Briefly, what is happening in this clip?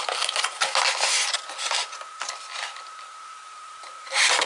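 Cardboard and paper packaging handled and opened by hand.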